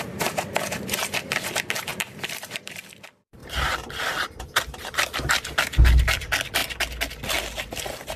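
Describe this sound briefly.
Hands pressing, squeezing and kneading fluffy slime, with dense irregular crackling and popping from its textured surface.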